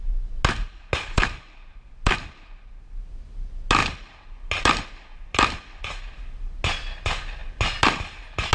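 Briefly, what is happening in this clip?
Handgun fired rapidly.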